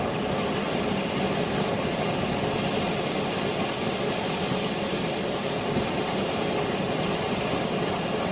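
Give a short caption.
Steam locomotive 99 582, a Saxon IV K narrow-gauge tank engine, on the move, heard from a microphone mounted on the locomotive itself: a steady, even running noise with no separate exhaust beats standing out.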